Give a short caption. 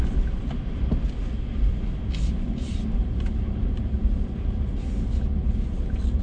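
Vehicle driving slowly over a rough gravel road: steady low road rumble with scattered small clicks and knocks.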